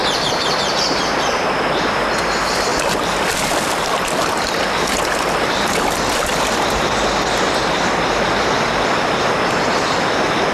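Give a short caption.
Steady rush of a rocky jungle stream.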